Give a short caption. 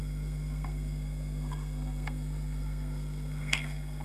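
Steady electrical mains hum.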